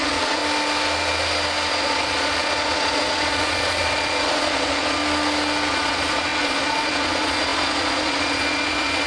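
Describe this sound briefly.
Robot-mounted high-speed milling spindle on an ABB IRB 4400 running steadily, a constant tone with a rushing cutting noise as it routes slots in curved wooden panels.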